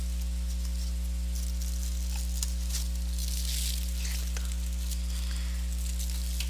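Clear plastic packaging bags crinkling and rustling as small microphone accessories are handled, in scattered spells, over a loud steady low electrical hum.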